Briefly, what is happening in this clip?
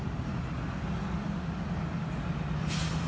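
Steady low drone of a vehicle engine idling.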